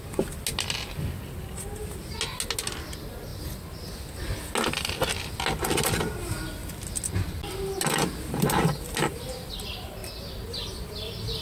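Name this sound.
hand tools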